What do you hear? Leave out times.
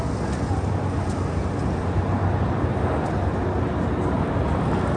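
Steady city street traffic noise, an even rumble of passing vehicles.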